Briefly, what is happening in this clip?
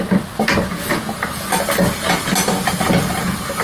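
Wooden spinning wheel at work as yarn is coil-spun over a wire core.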